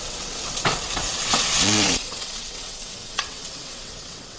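Sliced porcini (boletus) mushrooms sizzling in oil in a frying pan as they are stirred, browning and giving off their water. The sizzle swells louder about two seconds in, and there is a sharp click a little later.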